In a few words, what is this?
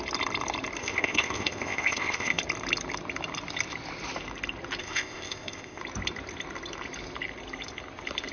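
dripping liquid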